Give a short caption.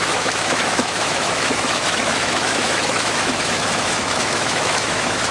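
Pickup truck driving through a deep muddy water hole.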